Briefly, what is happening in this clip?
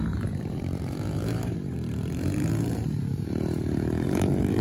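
Pit bikes racing, at least one a Kawasaki KLX110 with its small air-cooled single-cylinder four-stroke engine. The engines rev up and down with throttle and gear changes, growing louder several times as the bikes pass close.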